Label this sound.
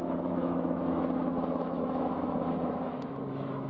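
propeller aircraft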